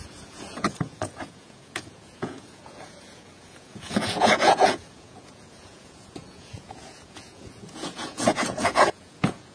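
Large kitchen knife cutting raw offal on a wooden cutting board: a few light knocks of the blade on the board, and twice a rasping stretch of about a second as the blade works through the meat against the wood.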